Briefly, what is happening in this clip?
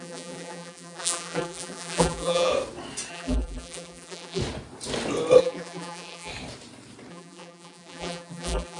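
Small scattered clicks and knocks of a paintbrush and plastic paint pots being handled on a table.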